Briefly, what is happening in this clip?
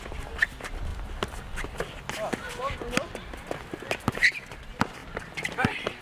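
Pickup basketball on an outdoor court: a ball bouncing on asphalt and scattered short knocks of play, under players' distant voices and shouts.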